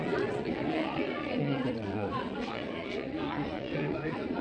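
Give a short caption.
Many people talking at once in a busy indoor hall: overlapping, indistinct conversation.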